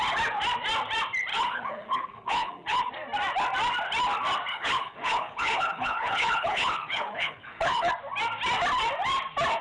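Many kennelled dogs barking and yelping at once: a loud, continuous din of overlapping barks with no pause.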